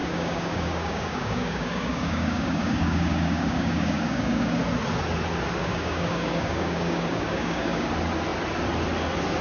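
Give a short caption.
Steady background noise of a busy pit garage: indistinct voices and a constant low hum, with no engine running.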